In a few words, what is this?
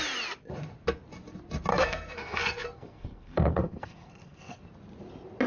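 drill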